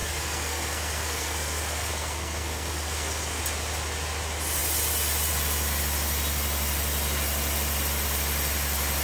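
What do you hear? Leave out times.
Large log bandsaw mill running steadily, a strong low hum under a broad hiss, as it saws through a big trembesi (rain tree) log.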